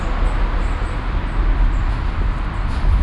essen, emscherstraße, unter autobahnbrücke
Verkehrsgeräusche der Autobahn an Brücke über Zufahrtsstrasse zur Schurenbachhalde, vormittags
Projekt - Stadtklang//: Hörorte - topographic field recordings and social ambiences